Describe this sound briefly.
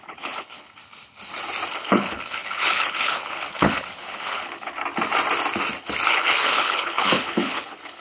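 Clear plastic packaging film crinkling and rustling in irregular bursts as it is handled and pulled, with a few sharp knocks in between.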